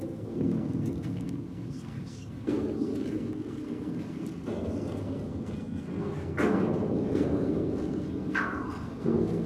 playing the Sibelius monument for tourists, Helsinki
recorded during the emporal soundings workshop